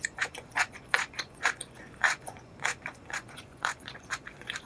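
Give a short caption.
Close-miked chewing of food with the mouth closed.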